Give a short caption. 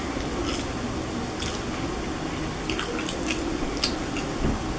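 A person chewing and biting waffle fries dipped in ketchup: soft, wet mouth clicks and smacks at irregular intervals over a low, steady room hum.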